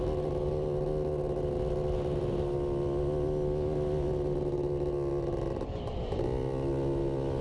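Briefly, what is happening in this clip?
Off-road vehicle's engine running at a steady cruising throttle while driving across sand dunes.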